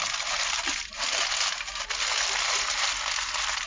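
Paper sandwich wrapper crinkling and crumpling as it is handled close to the microphone, with a short lull about a second in.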